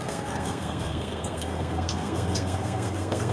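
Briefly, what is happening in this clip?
Wooden rolling pin rolling out a round of maida dough on a round stone board: a steady rubbing with a few light clicks.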